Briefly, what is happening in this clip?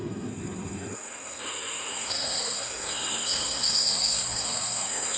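Insects chirring.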